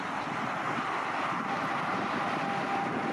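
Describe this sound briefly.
Motorway traffic: heavy lorries and cars passing at speed, a steady rush of tyre and engine noise.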